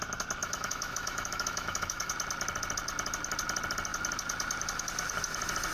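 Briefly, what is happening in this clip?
Paramotor engine idling with a fast, even pulse.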